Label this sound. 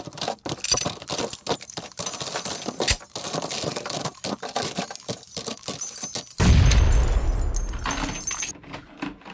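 toy guns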